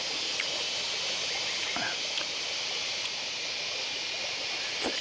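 Steady rushing of a forest stream flowing close by, with a few short clicks and crunches of someone eating leafy boiled greens.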